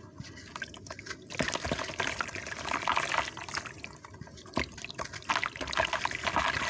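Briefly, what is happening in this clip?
Hands crumbling a dry, sandy block into a basin of water: irregular gritty crunching and crackling, with splashes and drips as pieces break off and fall in.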